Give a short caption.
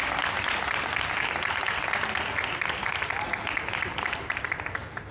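Audience applauding a won point.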